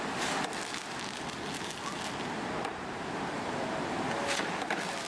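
Fireworks display: aerial shells bursting with sharp bangs at irregular intervals, the loudest near the end, over a steady hiss.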